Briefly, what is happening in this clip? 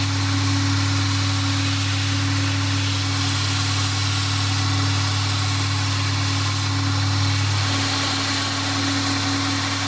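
Belt grinder running with a steady motor hum under a continuous hiss from its abrasive belt sanding a wooden knife handle.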